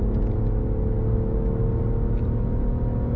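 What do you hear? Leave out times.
Car engine at full-throttle acceleration at motorway speeds, heard from inside the cabin over road and wind noise.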